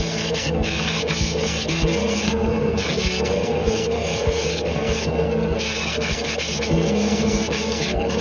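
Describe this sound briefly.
Coarse 40-grit abrasive sanding the inside bottom of a spalted silver maple and resin bowl to work out tear-out, a rough rasping hiss over a steady hum. The hiss drops away briefly several times as the abrasive lifts off and goes back on.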